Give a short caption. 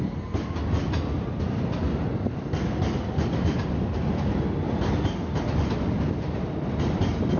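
R160B subway train (Kawasaki cars, Siemens propulsion) pulling out of the station.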